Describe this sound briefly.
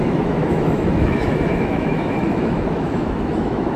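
New York City Subway 7 train of R188 cars running along the platform.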